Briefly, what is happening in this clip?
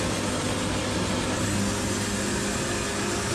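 Wood-Mizer LT70 bandsaw sawmill running, a steady machine drone with a constant low hum under a broad hiss.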